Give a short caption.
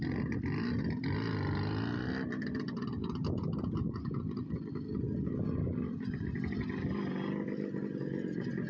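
Jawa 350 two-stroke twin motorcycle engine running as the bike moves off.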